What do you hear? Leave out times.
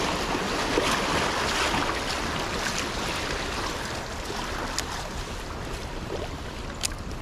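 Rushing, choppy river current around a kayak drifting through fast water.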